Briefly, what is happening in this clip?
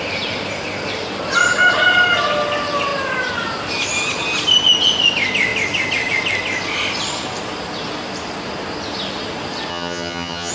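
Birds calling outdoors.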